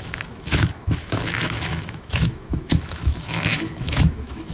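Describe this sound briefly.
Thick fluffy slime topped with foam beads being pressed and kneaded by hand: irregular crunching, crackling and squishing.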